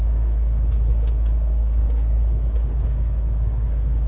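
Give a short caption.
Inside the cab of a moving MAN TGX 470 truck: its 12.4-litre inline-six diesel and the road noise make a steady, deep rumble that dips briefly a few times, with faint light clicks here and there.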